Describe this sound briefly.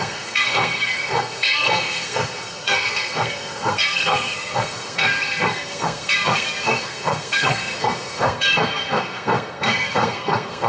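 Tweetsie Railroad #12, a 1917 Baldwin 4-6-0 narrow-gauge steam locomotive, pulling away.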